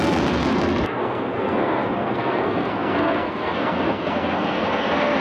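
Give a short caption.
Military jets, an F-22 Raptor and an A-10 flying in formation, passing overhead.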